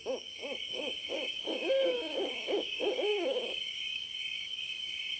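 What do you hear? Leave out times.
Owl hooting in two quick series of repeated calls, over a steady high-pitched drone.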